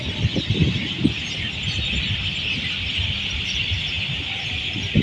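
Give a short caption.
A dense, steady chorus of many small birds chattering in the trees, over low rumbling of the camera being carried.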